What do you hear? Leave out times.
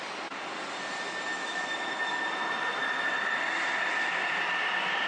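Link light rail trains running in an underground tunnel station.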